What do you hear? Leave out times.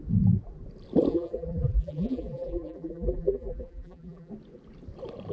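Shallow seawater heard underwater: a muffled, low rumbling and sloshing that swells and ebbs in uneven surges as the water moves over the sandy bottom.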